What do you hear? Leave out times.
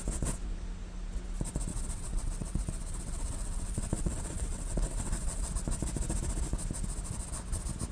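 Pencil scratching on paper in short, repeated strokes while sketching and shading a drawing.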